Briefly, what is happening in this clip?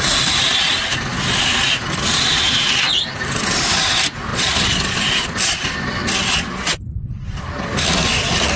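A handful of wood shavings pressed against a workpiece spinning on a wood lathe, burnishing it with a loud, harsh rubbing hiss that swells and eases as the hand moves.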